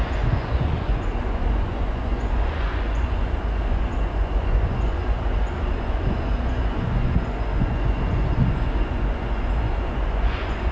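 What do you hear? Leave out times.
Norfolk Southern double-stack container train approaching.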